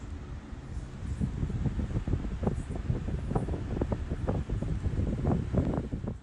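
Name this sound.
microphone rustle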